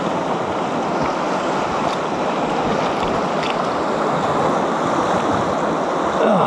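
Steady rushing of a mountain river's flowing water. About six seconds in, one brief loud sound falls in pitch and is over in under half a second.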